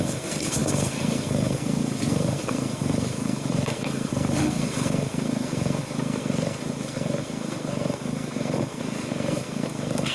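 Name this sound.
cat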